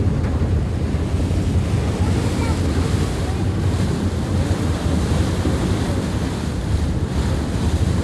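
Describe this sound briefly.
Steady rush of water churned along the hull of a moving ferry, with wind buffeting the microphone.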